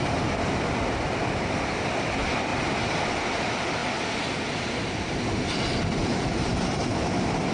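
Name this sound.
ocean waves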